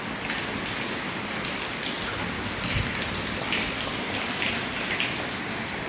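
Very light rain falling: a steady soft hiss with faint scattered drips, and one soft low thump about two and a half seconds in.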